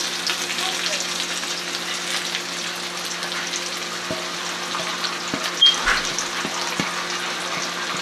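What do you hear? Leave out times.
Food sizzling and frying in a pan.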